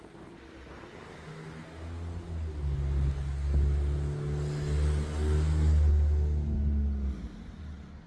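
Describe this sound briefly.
A motor vehicle with a deep engine passing by on the street.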